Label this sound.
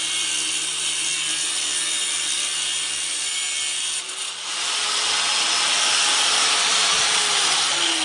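angle grinder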